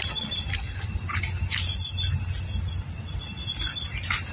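Crickets and other night insects trilling steadily in high, continuous tones, with a few brief rustles and knocks from moving through brush.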